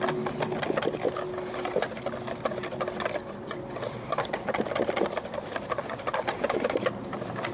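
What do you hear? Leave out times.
Wire whisk beating beer batter in a stainless steel mixing bowl: rapid, continuous clicking of the wires against the metal.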